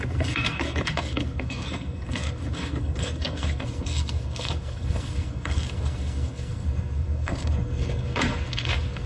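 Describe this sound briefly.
Hand tools and bolts clicking and clinking against the brake cover of an Oliver 1855 tractor as its bolts are put in, in scattered short clicks with a few sharper knocks, over a steady low hum.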